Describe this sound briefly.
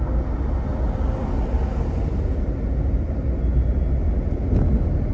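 A car being driven, heard from inside the cabin.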